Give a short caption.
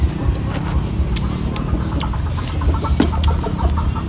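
Chickens calling in the yard.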